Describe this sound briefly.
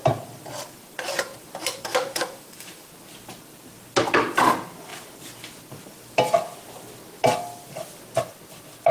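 Kitchen utensils knocking and scraping against a skillet and other cookware in an irregular run of clatters, a few leaving a brief metallic ring.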